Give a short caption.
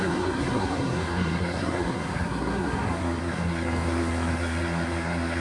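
Kubota DC-105X rice combine harvester's diesel engine running steadily with a deep, even drone as the tracked machine works through a muddy, flooded paddy.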